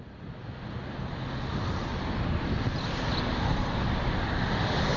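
Road noise from a moving car, heard from inside it: a steady rumble with tyre hiss that grows gradually louder.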